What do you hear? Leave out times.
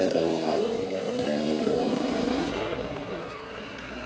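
Dirt bike engine revving up and down while riding on a dirt track.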